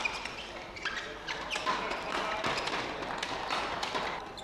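Badminton rally: sharp cracks of rackets striking the shuttlecock, irregularly spaced a fraction of a second to a second apart, mixed with players' footfalls on the court, over the steady hum of the arena.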